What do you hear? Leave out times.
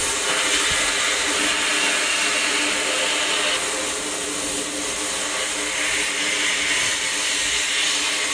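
Sandblasting cabinet's air-fed blast gun hissing steadily as it blasts paint off tin toy parts, the hiss swelling and easing as the spray moves, over a steady hum.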